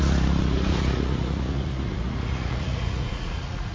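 A motorcycle passing close by, its engine loudest in the first second and then fading into the steady rumble of street traffic.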